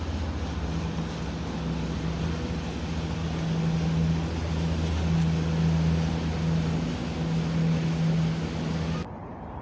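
Small boat's motor running steadily with a low hum. Near the end it cuts off abruptly and gives way to quieter sound.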